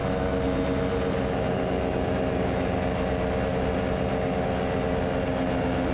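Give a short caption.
Engine running steadily and loud.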